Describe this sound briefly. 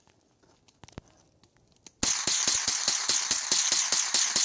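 A hand-held firework burning.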